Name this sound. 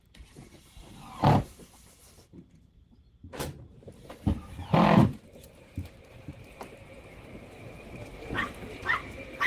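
dog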